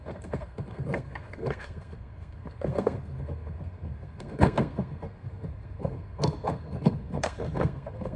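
Irregular clicks, knocks and scrapes of hard plastic parts being handled as a servo head-turner motor with its mounting flange is pushed and twisted into the hole of a hollow plastic skeleton head, a little louder from about halfway in.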